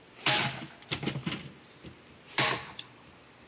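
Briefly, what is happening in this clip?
A wooden stick smashed down onto the top of a wooden cabinet.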